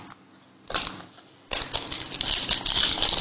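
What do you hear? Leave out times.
Foil wrapper of a Panini Recon trading-card pack being torn open and crinkled by hand. A couple of light rustles come first.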